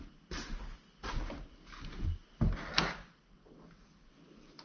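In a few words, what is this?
footsteps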